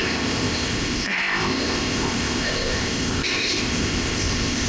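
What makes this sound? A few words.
cat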